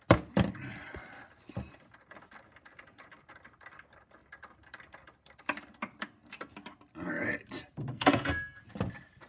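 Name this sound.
ratchet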